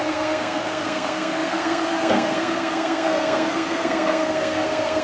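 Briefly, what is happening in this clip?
Komatsu PC160LC hydraulic excavator running, with its engine and hydraulics giving a steady whine that dips in pitch now and then. Several times there are short bursts of scraping and crunching as the bucket pushes and drops soil into the trench over a buried pipe.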